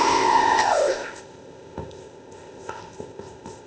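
KitchenAid Professional 5 Plus stand mixer running with a steady whine as it mixes cookie dough, then switched off about half a second in, its pitch falling as the motor winds down. A few faint clicks and taps follow as the steel bowl is handled.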